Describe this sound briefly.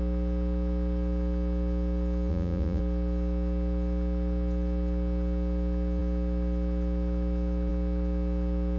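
Steady electrical mains hum on the audio line: a constant low buzz with a ladder of higher overtones, unchanging throughout.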